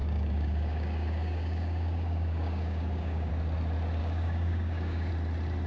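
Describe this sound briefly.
Leopard 1A5 main battle tank driving at a steady pace, its MTU MB 838 ten-cylinder multi-fuel diesel giving a loud, steady deep drone, with a faint thin high whine that wavers slightly over it.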